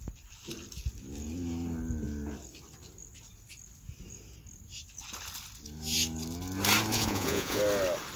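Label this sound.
cattle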